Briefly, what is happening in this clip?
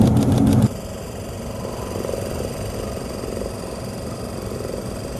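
Super 8 film projector running, with a fast, even mechanical clatter over a low hum.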